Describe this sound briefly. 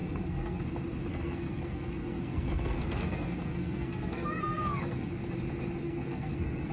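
Cabin noise inside a Boeing 787-8 Dreamliner taxiing after landing: a steady hum with a low rumble and a steady tone throughout.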